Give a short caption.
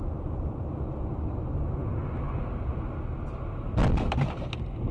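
Steady road and engine noise of a moving car.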